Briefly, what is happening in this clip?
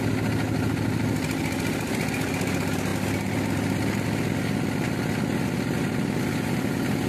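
Band sawmill running steadily while it saws through a large log: a continuous machine drone with the blade working in the wood.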